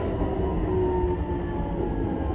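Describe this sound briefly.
Keikyu 1000 series electric train heard from inside the car. The Toyo IGBT-VVVF inverter and traction motors whine in a few thin tones that slide slowly downward, over a steady rumble of wheels on rail, as the train slows under braking.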